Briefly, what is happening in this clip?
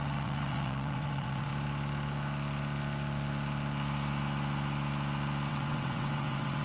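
Small electric air compressor running with a steady hum.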